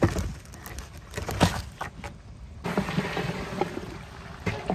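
A long wooden spoon clattering and knocking against a large steel pot as goat trotters are stirred and fried in oil with onion and garlic; from about three seconds in a steady frying sizzle is heard under the knocks.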